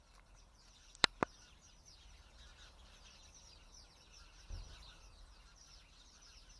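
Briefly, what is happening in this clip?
A flock of small birds hidden in a bush, chirping and twittering together without a break.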